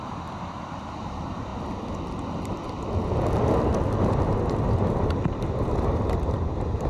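Wind and breaking surf on a stormy beach: a steady rushing noise that swells for a few seconds about a third of the way in, then eases.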